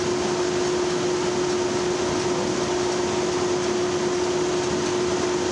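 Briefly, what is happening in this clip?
Class 37 diesel locomotive running along the line, heard from inside its cab: a steady engine drone with one strong constant hum over even running noise. It does not rise or fall at all.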